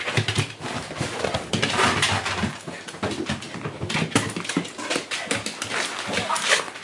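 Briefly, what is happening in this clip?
Shiba Inu dogs excitedly greeting their owner at close range: short high whines among many small knocks and scuffles.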